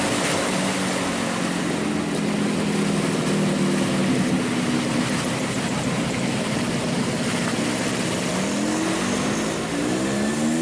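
An engine running steadily over a constant wash of surf and wind, then revving up in a series of rising pitches about eight and a half to ten and a half seconds in.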